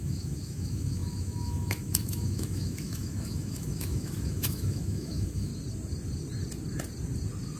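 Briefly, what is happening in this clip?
Insects chirring in a steady, faint high drone over a low steady rumble, with a few sharp clicks scattered through it.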